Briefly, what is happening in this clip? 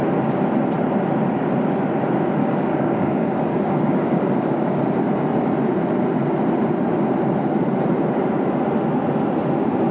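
Steady cabin noise of a Boeing 737-800 in flight, heard from inside the passenger cabin: the even drone of its CFM56 jet engines blended with the rush of air over the fuselage.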